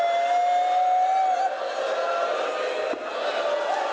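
A man's voice holding one long, high, slightly rising wailing note for a little under two seconds, over the steady sound of a crowd of mourners crying out.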